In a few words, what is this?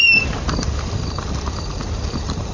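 knock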